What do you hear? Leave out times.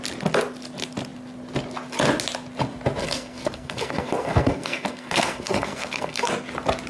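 Packaging being unwrapped by hand.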